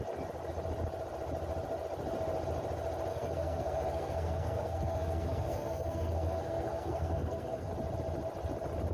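A boat's engine idling steadily, a constant hum with one held tone over a low rumble.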